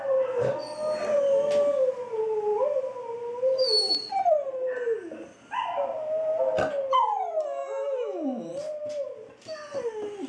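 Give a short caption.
Australian kelpie howling: long wavering howls that glide up and down in pitch, over a recording of dog howling played through computer speakers, so two howls overlap at times.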